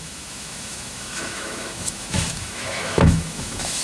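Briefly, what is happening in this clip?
A cardboard smartphone box handled on a wooden tabletop.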